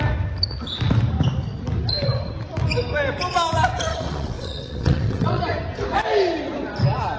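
Basketball bouncing on a hardwood gym floor during a pickup game, with players' voices and shouts echoing through the large gym.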